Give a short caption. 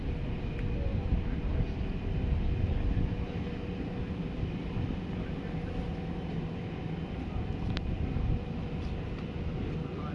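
Outdoor street ambience.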